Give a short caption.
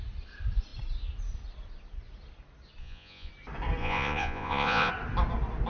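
Wind buffeting the microphone with faint bird chirps.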